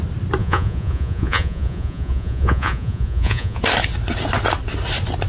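Paper banknotes rustling and flicking as they are handled and counted by hand, in faint scattered strokes, the loudest a little past halfway.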